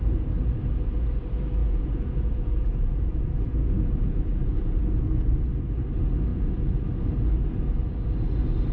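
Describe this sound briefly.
Steady low rumble of a car driving through city streets, engine and tyre noise heard inside the cabin.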